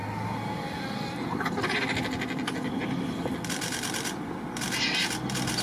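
Vultures squabbling over a carcass: three harsh, rasping hisses, each under a second, over a low steady hum.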